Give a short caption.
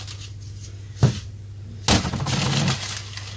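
Plastic bag of dried rose petals crinkling as it is worked open.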